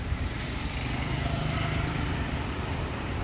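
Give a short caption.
Street traffic: cars passing slowly, with a steady low rumble.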